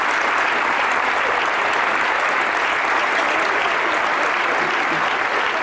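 Crowd applauding steadily: many hands clapping together in a dense, even patter.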